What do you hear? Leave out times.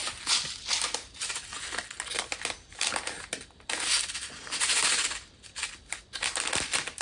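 Small plastic bags of diamond-painting drills crinkling as they are handled, with many small clicks and ticks scattered throughout.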